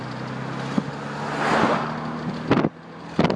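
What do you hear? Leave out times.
Motor traffic passing on a nearby road.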